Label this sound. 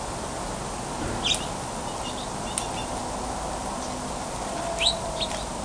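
finch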